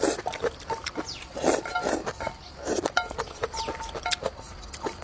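Close-up eating sounds: slurping spicy noodles and wet chewing, with wooden chopsticks clicking against a metal bowl, which rings briefly several times.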